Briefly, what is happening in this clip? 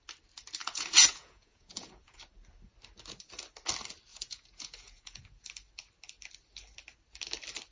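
Clear plastic hanger bags and foil booster packs crinkling in irregular crackly bursts as the packs are slipped into the bags and the bags are sealed. There are occasional sharper tearing or peeling sounds.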